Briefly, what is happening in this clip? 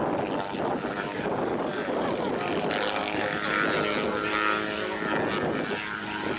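MD 500 light helicopter flying an aerobatic display: its turbine and rotor run loud and steady.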